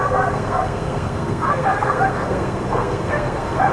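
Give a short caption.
Several dogs barking over and over, the barks overlapping, with some higher yips.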